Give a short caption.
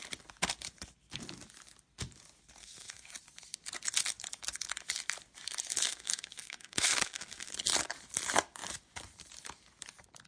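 Foil wrapper of a Donruss Optic basketball card pack being crinkled and torn open by hand.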